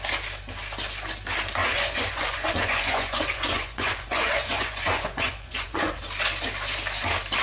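A hand squelching and squishing through a wet marinade of lemon juice, oil and ground spices in a plastic bowl, in many short, irregular wet sounds.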